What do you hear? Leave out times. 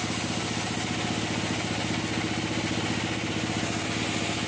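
Band sawmill running steadily, its engine droning as the blade saws through a mahogany log.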